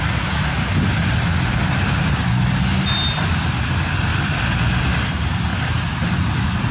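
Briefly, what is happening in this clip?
Road traffic on a busy city avenue: a steady rumble of passing cars and trucks.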